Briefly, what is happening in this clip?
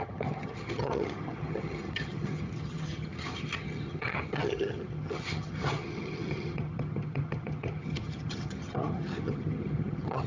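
Handling noise of a paint marker and a superglue bottle being picked up and worked at a wooden workbench.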